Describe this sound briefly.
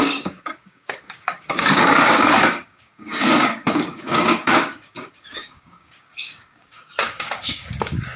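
Corded electric drill driving screws into a wooden box.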